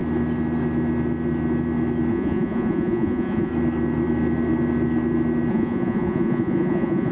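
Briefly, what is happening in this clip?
Steady cabin drone of a Boeing 737-800 in flight, heard from inside the cabin over the wing: its CFM56-7B turbofan engines and the rushing airflow, with a steady low hum and a thin high whine above it.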